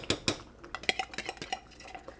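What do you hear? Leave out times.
A spoon scraping and clinking against a tin can of condensed cream of chicken soup and the rim of a cooking pot as the soup is spooned out and stirred in. The clinks and scrapes come quickly and irregularly.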